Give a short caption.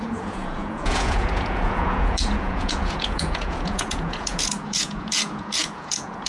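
Hand ratchet wrench clicking as it is swung back and forth to undo a bolt on an engine block. The clicks come in a few scattered strokes.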